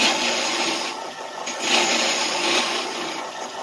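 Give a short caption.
Craftsman Model 103 belt-driven wood lathe running with a steady motor and belt hum.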